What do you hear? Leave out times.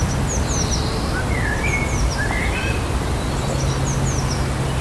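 Wild birds chirping and singing in short, scattered phrases over a steady low rumble of outdoor background noise.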